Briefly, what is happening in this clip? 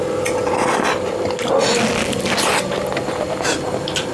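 Close-miked eating: chewing and wet mouth sounds with scattered short clicks of a spoon on a steel plate and a glass bowl, over a steady faint hum.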